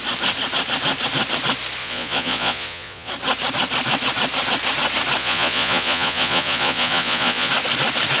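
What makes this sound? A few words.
hand saw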